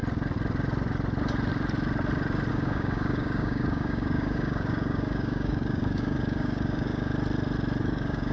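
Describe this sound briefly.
A small engine running steadily at an even speed, with no breaks or changes in pitch.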